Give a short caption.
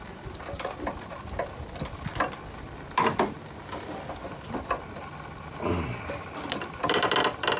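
Scattered faint clicks, knocks and scrapes of a stiff, soap-soaked electric-scooter throttle hand grip being pried with a screwdriver and twisted to break it loose.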